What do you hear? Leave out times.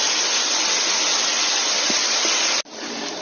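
Mutton pieces sizzling in hot oil and ghee in a kadhai, a loud, even hiss.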